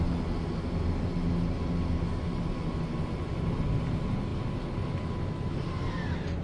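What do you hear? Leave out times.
Inside a MAN Lion's City Ü city bus standing still, its diesel engine idling with a steady low hum.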